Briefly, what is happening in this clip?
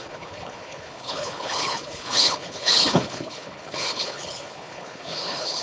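Redcat Gen8 RC rock crawler working up a rock slab: its electric motor and gears whine in uneven spurts as the throttle is worked. The tyres scrape and knock on the stone, with sharp clicks, over the steady rush of a creek.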